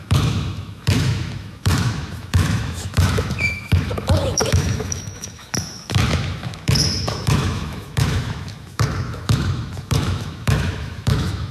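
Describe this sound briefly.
Basketball being dribbled on a hardwood gym floor.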